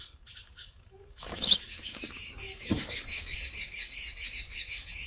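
A baby sparrow chirping: rapid, high-pitched cheeps repeating about four times a second, starting about one and a half seconds in just after a short knock.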